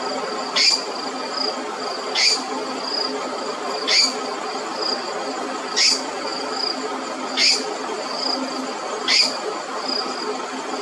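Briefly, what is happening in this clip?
Night insects trilling steadily.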